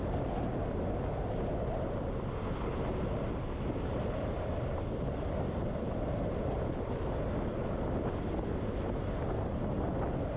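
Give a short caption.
Steady wind noise buffeting a hood-mounted action camera's microphone on a moving car, mixed with road and tyre noise.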